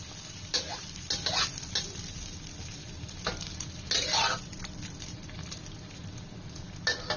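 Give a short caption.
Beaten eggs sizzling in hot oil in a wok while a metal spatula stirs and scrapes them, with a few sharp knocks and scrapes of the spatula against the pan.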